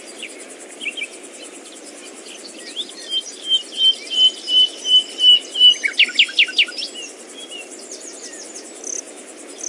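Birds chirping over faint steady background noise. A run of repeated short notes about a third of the way in is followed by a quick series of falling whistles, then a few high chirps.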